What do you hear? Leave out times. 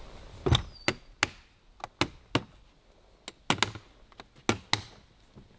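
Latches of a Pelican hard plastic case (PCA0340) being snapped shut one after another.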